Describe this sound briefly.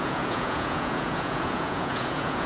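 Torrential rain pouring down, drops splashing on a paved yard covered in standing water: a loud, steady hiss that does not let up.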